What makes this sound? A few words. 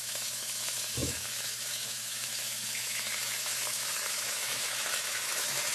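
frying pan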